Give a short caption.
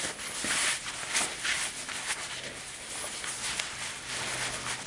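Close-up rustling and swishing of a necktie's fabric being pulled and slid against a shirt collar as the tie is knotted, with many short scrapes and brushes.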